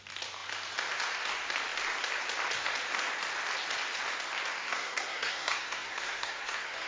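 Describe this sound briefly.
Audience applauding.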